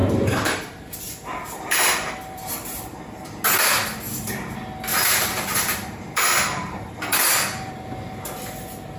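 Kitchen utensils clattering as they are put away into a drawer: a series of sharp knocks and clinks, about one to two seconds apart.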